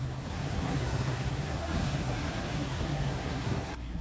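Motorboat underway: the engine's steady low drone under an even rush of water and wind noise.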